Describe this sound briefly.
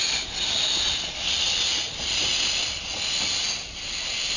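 Double Fairlie steam locomotive Merddin Emrys moving slowly.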